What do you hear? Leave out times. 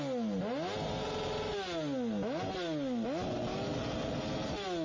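Suzuki GSX-R1000's inline-four engine with a Racefit aftermarket exhaust, pretty loud, revved with the bike standing still.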